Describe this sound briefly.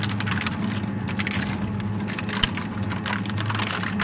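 Double-shaft scrap shredder's interlocking cutter blades crushing and tearing mixed plastic and metal scrap: a dense, continuous cracking and snapping over a steady motor hum.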